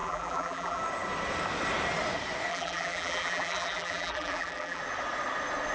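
Class 360 electric multiple unit passing through the station at speed: a rushing rumble of wheels on rail with steady high tones over it, loudest about two seconds in.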